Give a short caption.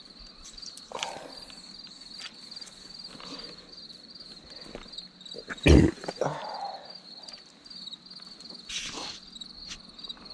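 Crickets chirping steadily in an even, pulsing rhythm, with a few knocks and rustles of gear being handled.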